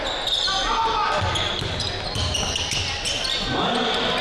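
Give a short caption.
Basketball game in a large echoing gym: voices from the crowd and court, with a basketball bouncing on the hardwood floor.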